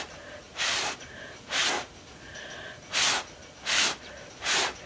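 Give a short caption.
A person blowing short, repeated puffs of breath through a drinking straw onto wet pour paint on a canvas, about a dozen puffs in quick succession.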